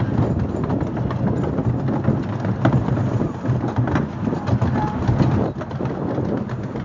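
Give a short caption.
Miniature-railway coaches running along the track, a steady rumble with a quick, rhythmic clatter of small wheels over the rail joints.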